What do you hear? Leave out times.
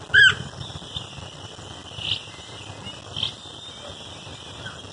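Woodpecker calling.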